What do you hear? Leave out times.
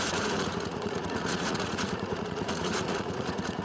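Small engine of a rail motorcar running steadily as it travels along the track, under a steady rushing noise.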